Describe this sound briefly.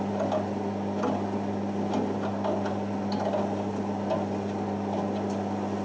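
Beko WM6103 front-loading washing machine running its drum slowly with a steady motor hum, with scattered light knocks from the single item tumbling in the drum, in the spin stage after the wash.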